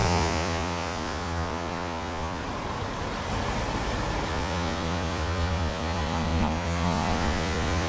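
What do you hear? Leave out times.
Street traffic: cars passing on a wet street.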